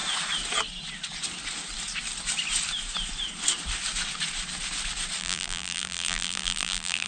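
A small bird calling: runs of four or five quick, high, down-slurred chirps, repeated about every three seconds, over a faint steady hiss.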